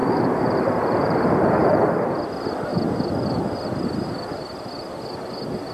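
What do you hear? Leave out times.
Jet noise from a five-ship formation of US Navy Blue Angels F/A-18 Hornets flying past.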